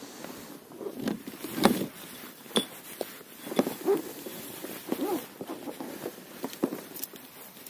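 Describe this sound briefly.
Irregular knocks, scrapes and rustling of hands at work in a boat as a zander is clipped onto a cord fish stringer and lowered into the water.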